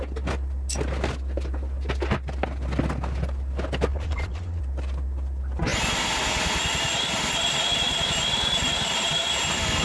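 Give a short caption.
Knocks and rustles of work inside a stripped car cabin, over a steady low hum.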